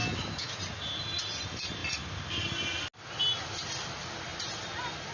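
Busy street traffic, with vehicles running and several short horn toots, over the clinks and scrapes of a metal spatula on a flat iron griddle where sandwiches are toasting. The sound drops out abruptly for an instant about three seconds in.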